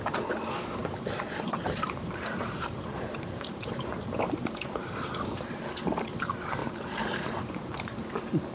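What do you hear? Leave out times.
Close-miked chewing and biting of two people eating fufu and soup with meat by hand, with many short wet clicks scattered throughout.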